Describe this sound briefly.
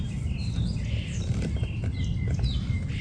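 Small birds chirping in quick runs of short, high notes over a steady low rumble.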